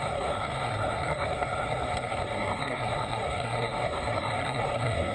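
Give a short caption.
2014 BMW R1200GS boxer-twin engine running at low revs as the motorcycle rolls slowly, heard close up from a camera mounted low on the crash bar. The sound is steady throughout.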